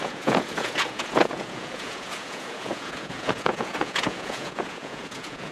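Hurricane-force wind and rain battering a car from outside, heard from inside the cabin. Repeated sharp hits against the body and glass are loudest in the first second and a half, with more around the fourth second.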